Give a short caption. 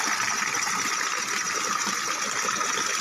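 Steady stream of water pouring from a pipe spout and splashing onto the ground.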